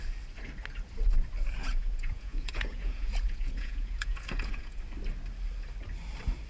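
Water slapping against an aluminium boat hull under a steady low rumble of wind on the microphone, with scattered sharp clicks and a louder knock about a second in.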